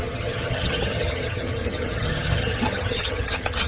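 Coloured pencil scratching faintly on card as a drawing is coloured in. About three seconds in come a few sharp clattering clicks of pens and pencils knocking in a plastic box.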